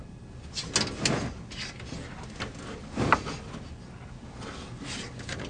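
Cables and small plastic connectors being handled against a sheet-metal computer case: irregular scrapes, rustles and clicks, the loudest a little past the midpoint.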